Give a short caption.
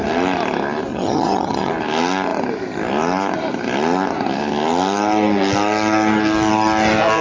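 Engine and propeller of a Pilot RC Yak-54 aerobatic model plane in flight, its pitch gliding up and down with throttle and passes.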